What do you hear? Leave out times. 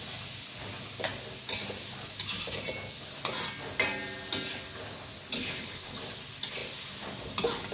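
Shrimp and squid sizzling in hot oil as they are stir-fried in a metal wok. A metal spatula scrapes and clanks against the wok at irregular intervals.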